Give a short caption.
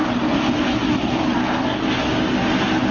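Boeing 777's GE90 jet engines during the landing rollout, spoilers raised: loud, steady jet noise with no change in pitch.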